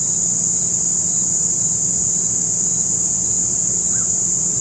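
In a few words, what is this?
insects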